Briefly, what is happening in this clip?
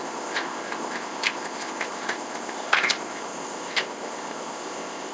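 Light clicks and small rattles from handling a plastic electrical box and fitting a Romex cable connector into it.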